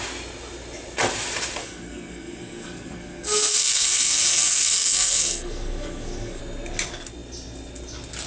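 A loud, even hiss lasting about two seconds, starting and stopping abruptly a little past the middle, with a sharp click about a second in and another about six and a half seconds in.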